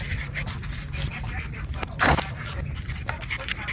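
Fine-tip marker faintly scratching short squiggle strokes on paper, with one brief louder sound a little past halfway.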